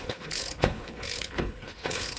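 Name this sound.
ratchet wrench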